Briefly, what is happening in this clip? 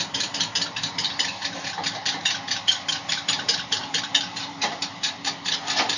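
Utensil beating raw egg in a small bowl.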